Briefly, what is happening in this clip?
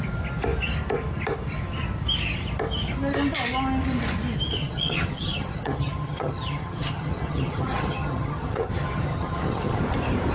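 Meat cleaver chopping raw whole chickens into pieces on a wooden chopping block: about a dozen sharp chops at an irregular pace.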